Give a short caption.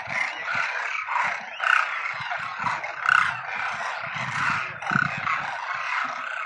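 A large flock of demoiselle cranes calling together: a dense, unbroken chorus of many overlapping calls.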